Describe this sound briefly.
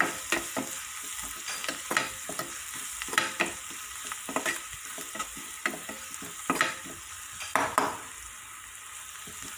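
Onion-tomato masala with red chilli powder frying in a kadhai, a steady sizzle under a spoon stirring it. The spoon scrapes and knocks against the pan in quick, irregular strokes.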